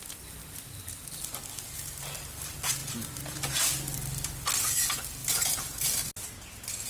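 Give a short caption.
Metal tongs clinking and scraping against a charcoal grill grate while whole snakehead fish are turned.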